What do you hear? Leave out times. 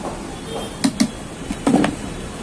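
Sharp clicks and knocks from the plastic housing and fan wheel of a car AC blower motor being handled and fitted together.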